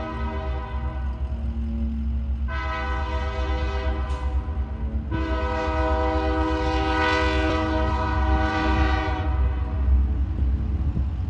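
Union Pacific SD70M locomotive's multi-note air horn blowing long blasts for a grade crossing: one ending about one and a half seconds in, then after a short pause a long blast with a brief break in the middle, stopping about nine and a half seconds in. A steady low rumble lies underneath throughout.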